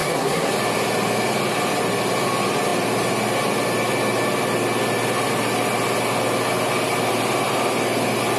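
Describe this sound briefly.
Double-stage centrifugal millet dehuller running steadily, its electric motors, belt drives and aspirator fan making an even mechanical drone with several steady tones in it.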